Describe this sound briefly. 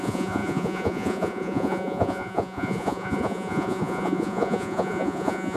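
Yoro Railway electric train running past close by, its wheels clicking over the rail joints, while the level crossing alarm rings with a repeating tone.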